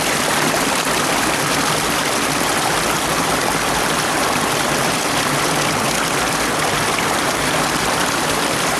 七腳川溪, Ji'an Township - The sound of water streams
The sound of water streams, The weather is very hot
Zoom H2n MS+ XY
Ji-an Township, 慶豐十一街294巷16號